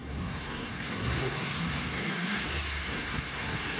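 Chevrolet SSR's 5.3-litre V8 engine running, a steady low drone heard from the open engine bay.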